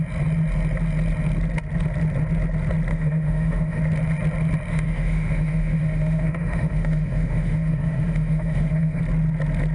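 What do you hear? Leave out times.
Steady, loud rumble of wind and tyre noise on a bicycle riding over asphalt and gravel, with a constant low hum, picked up by a GoPro Hero 2 clamped to the seat post.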